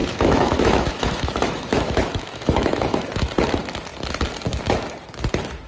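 Firecrackers packed inside a burning Ravan effigy going off in a rapid, irregular string of bangs and cracks, thinning out near the end.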